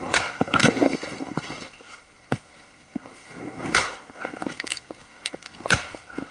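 Hatchet chopping firewood on a stump: sharp wooden strikes, the three loudest about two seconds apart, with lighter knocks and clatter of wood in between.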